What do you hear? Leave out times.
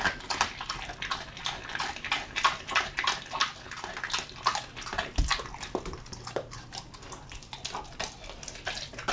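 German Shepherd mix chewing raw monkfish, an irregular, continuous run of wet smacking and chewing clicks.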